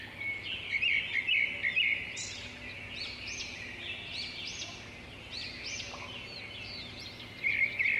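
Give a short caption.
Birds singing and chirping: quick high notes and trills throughout.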